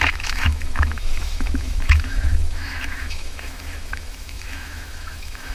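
Water sloshing against a small sailboat's hull in open-ocean swell, with wind rumbling on the microphone. A few sharp knocks and splashes come in the first two seconds, the loudest about two seconds in.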